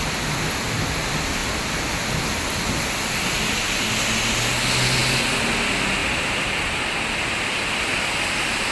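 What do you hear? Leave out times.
Heavy tropical downpour, a steady hiss of rain on the road and roofs.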